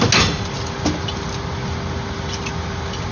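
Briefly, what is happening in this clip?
A plastic grabber tool picking through dumpster debris: scattered clicks and knocks as its jaws and the trash shift.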